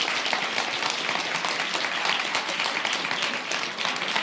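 Large crowd applauding steadily, a dense patter of many hands clapping.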